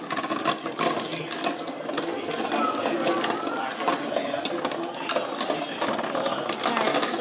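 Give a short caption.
Metal Beyblade spinning tops whirring and rattling in a plastic stadium, with many sharp clicks as they strike each other and the stadium walls.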